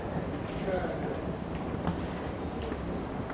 zurich main station, hall
recorded june 16, 2008. - project: "hasenbrot - a private sound diary"
Zurich, Switzerland